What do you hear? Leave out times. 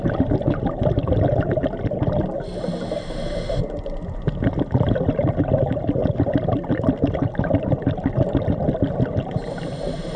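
Underwater scuba breathing through a regulator.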